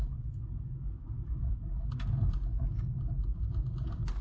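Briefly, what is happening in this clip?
A car driving, with a steady low rumble of engine and tyres on the road. A few faint clicks and rattles come through now and then.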